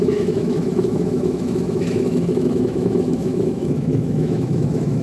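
Motor-driven drum potato peeler machine running steadily, a load of potatoes churning against its abrasive base inside the wet steel drum.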